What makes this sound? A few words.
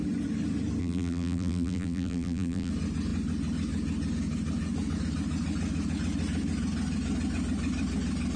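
car engine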